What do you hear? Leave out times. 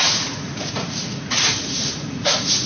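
Objects being handled on an office desk: several short rustling, scraping bursts spaced unevenly, over a low steady hum.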